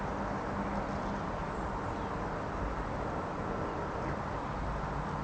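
Steady low rumble of distant road traffic, with a few faint, high bird chirps.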